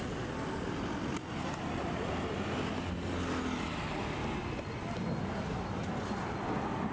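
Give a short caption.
Busy street ambience.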